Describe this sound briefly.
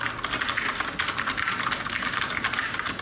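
Fast typing on a mechanical keyboard with Cherry MX Red switches, a dense stream of key clacks.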